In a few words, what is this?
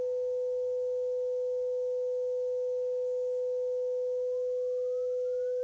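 test tone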